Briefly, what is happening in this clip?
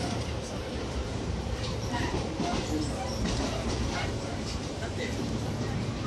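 Tobu 10000 series electric train running, with a steady low rumble and scattered clicks of wheels over rail joints.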